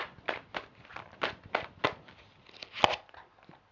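Tarot cards being handled and shuffled: about a dozen short, uneven snaps and taps of card stock.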